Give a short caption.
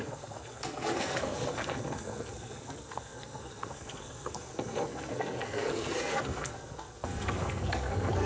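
Thick curry bubbling in a large steel pot as a metal ladle stirs it, clicking and scraping against the pot's sides many times.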